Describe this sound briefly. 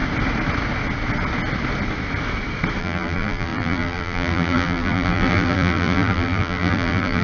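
Riding motorcycle heard from the bike itself: steady wind noise on the microphone over the engine and road noise.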